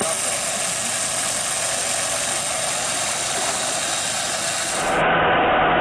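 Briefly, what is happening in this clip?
1:14 scale radio-controlled Tatra 130 model truck driving, its drive giving a steady mechanical whine.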